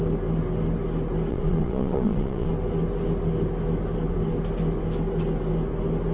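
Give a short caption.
A steady machine hum with a few faint light clicks.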